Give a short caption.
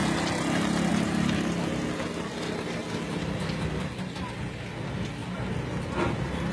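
A 150 cc single-cylinder four-stroke automatic ATV engine running as the quad pulls away and drives off.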